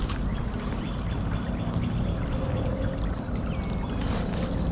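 Steady rush of flowing creek water, with a sharp click right at the end.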